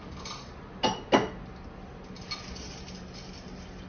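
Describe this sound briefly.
Dishes and utensils clinking and clattering in scattered bursts as cat food is dished out.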